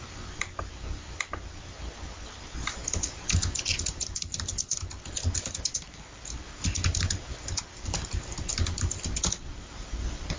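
Typing on a computer keyboard: a couple of single key clicks about a second apart, then a quick run of keystrokes from about two and a half seconds in that stops near the end.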